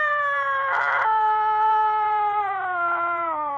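Dog howling: one long drawn-out howl that slowly falls in pitch, with a brief rough, breaking patch about a second in.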